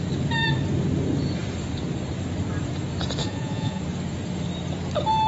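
Baby macaque giving two short squeaky calls, one about half a second in and a slightly longer one that rises then holds near the end, over a steady low hum.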